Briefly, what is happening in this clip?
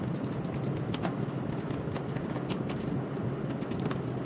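Steady workshop background noise with scattered light clicks and taps from parts being handled in a car's engine bay.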